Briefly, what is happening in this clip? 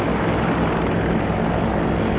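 AH-64 Apache attack helicopter flying, its rotor and engines running steadily.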